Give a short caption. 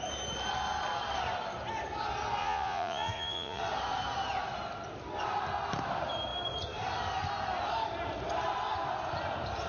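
Futsal play on an indoor hard court: the ball being kicked and bouncing, shoes squeaking, and players shouting to one another.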